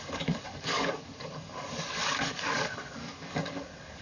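A box being handled and opened: two sharp knocks, then a scraping rustle.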